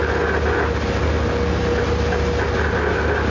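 Steady running noise heard inside the cab of a Coaster commuter train's leading cab car while it travels: a continuous rumble of wheels on rail with a low hum and a faint steady tone that fades about two and a half seconds in.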